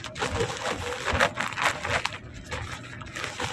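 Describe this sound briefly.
Plastic packaging crinkling and rustling in irregular bursts as clear poly bags and a plastic mailer bag are handled and moved about.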